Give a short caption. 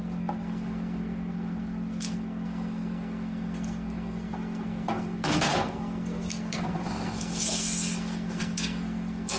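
Metal clinks and clacks of valve springs, retainers and keepers being fitted to a Chevy 5.7 Vortec cylinder head with a bench-mounted lever valve spring compressor. They come in scattered clusters of sharp knocks over a steady low hum.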